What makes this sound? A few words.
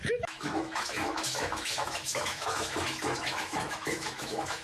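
water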